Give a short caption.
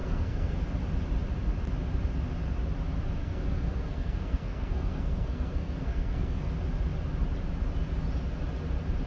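Steady low rumble with a constant hum, like running engine or traffic noise, holding unchanged throughout.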